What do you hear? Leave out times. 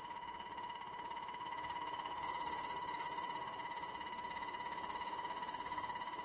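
Steady high-pitched electric whine made of several fixed tones, with a fast, even pulse, from a high-speed milling spindle on a robot arm.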